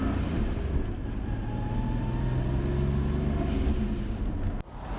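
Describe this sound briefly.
Nissan R32 Skyline GTS-T's turbocharged RB20DET inline-six pulling through the gears, its pitch climbing and dropping at each of about five shifts. The new intake can be heard sucking air under load, and the blow-off valve lets go briefly each time the throttle is lifted.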